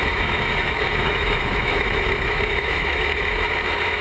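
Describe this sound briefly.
Engine of a small open-wheel dirt-track racing car running steadily at speed while lapping, heard from on board. A noisy low rumble runs under the engine note.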